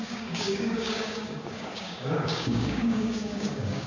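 Indistinct talking of people close by, with a low thump a little past the middle.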